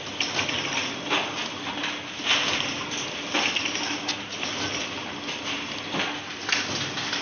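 Four-side sealing packaging machine running: a steady hum under sharp mechanical clacks that repeat roughly once a second.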